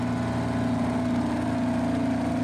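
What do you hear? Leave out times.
Detroit Diesel 12V-92 two-stroke V12 diesel of a pulling tractor running hard under load, black smoke visible, with a steady droning pitch.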